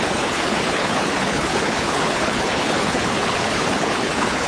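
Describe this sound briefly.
Small waterfall pouring over rocks into a pool.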